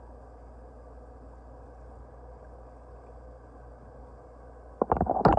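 Bathroom tap running steadily into the sink. Near the end comes a brief loud burst of noise, much louder than the tap.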